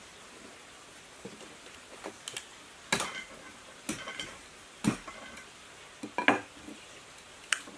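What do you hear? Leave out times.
About a dozen sharp, irregular knocks and clatters of hand tools being handled and set down on a wooden workbench.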